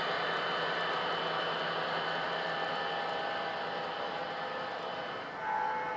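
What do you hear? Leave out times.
O-gauge model diesel locomotives running with their onboard sound systems: a steady diesel engine rumble with the rolling of wheels on the track.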